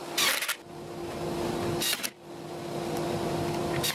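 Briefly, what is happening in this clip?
Makita cordless drills driving screws into MDF panels in several short bursts, over a steady background hum.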